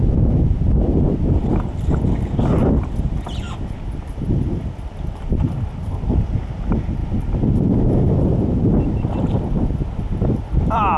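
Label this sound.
wind noise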